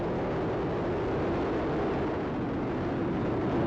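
Falcon 9 first stage's nine Merlin engines at full thrust during ascent, heard from the ground as a steady, deep rumble.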